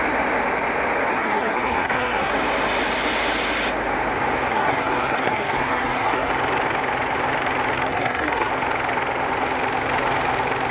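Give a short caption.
Railway snowblower and diesel locomotive engines running.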